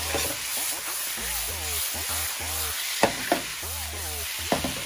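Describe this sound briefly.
Marinated chicken pieces frying with onion and garlic in a nonstick pan, sizzling steadily, while a wooden spatula stirs and turns them, knocking against the pan a few times.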